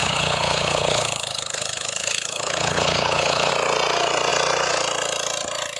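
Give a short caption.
Power weeder's small engine running continuously, its note and loudness shifting several times as it works.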